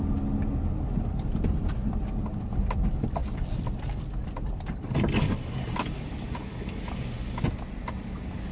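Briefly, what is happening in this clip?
Dodge Grand Caravan minivan heard from inside the cabin as it rolls slowly across a lot: a low, steady engine and road rumble with scattered light clicks.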